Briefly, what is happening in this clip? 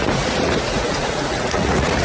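Hurricane wind and driving rain, gusts buffeting the phone's microphone in a steady rushing roar.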